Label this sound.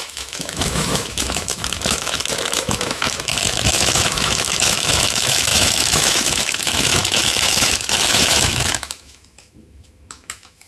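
plastic bag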